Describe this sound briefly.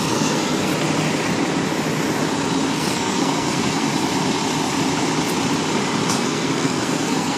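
Diesel engine of a Peterbilt 320 front-loader garbage truck idling steadily.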